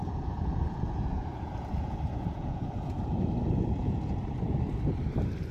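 Wind buffeting the microphone: an uneven low rumble.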